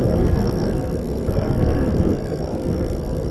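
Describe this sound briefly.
Wind buffeting the camera microphone over rushing river water: a loud, uneven rumble.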